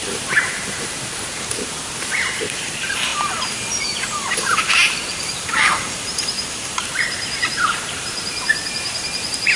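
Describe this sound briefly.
Several wild birds chirping and calling, with a fast high trill now and then.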